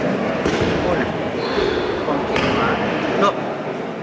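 Echoing din of a busy gym hall: overlapping background voices, with three short dull thuds about a second apart.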